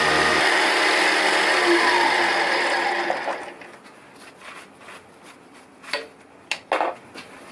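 Milling machine running, its end mill skimming the top of an aluminium fixture flat. A low hum drops out under a second in, and the rest of the machining sound fades out about three and a half seconds in. A few faint clicks follow.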